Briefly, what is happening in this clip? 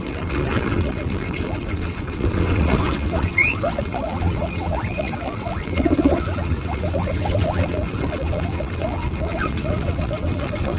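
Several guinea pigs munching fresh grass close up: a steady run of quick, crunching chews and rustling blades.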